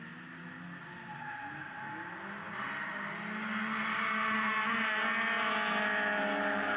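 Drift cars sliding through a corner in a group: engines revving with the pitch rising and falling, and tyres squealing. The sound grows louder from about two seconds in as the cars come closer.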